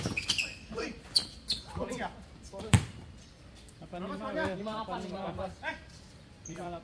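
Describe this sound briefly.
A basketball bouncing repeatedly on a hard outdoor court during live play: sharp, irregularly spaced bounces as players dribble and pass, with shouting voices between them.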